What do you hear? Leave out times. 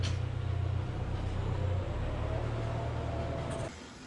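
Tractor engine idling with a steady low hum.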